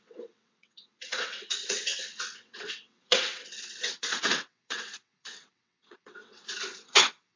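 Dried wafer-paper mache shell crackling and rustling in irregular bursts as the stuck, deflating balloon is pulled away from its inside, ending in a sharp crack near the end as the brittle shell splits.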